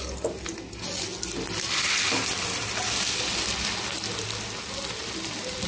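Potato-and-onion omelette sizzling in hot oil in a nonstick frying pan as it is flipped, the sizzle growing louder about one and a half seconds in, with a few light clicks of the metal spatula.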